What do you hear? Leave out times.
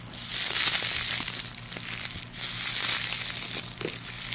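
Hands rubbing and brushing over a binaural microphone's ears, giving a long uneven series of close, scratchy swishes.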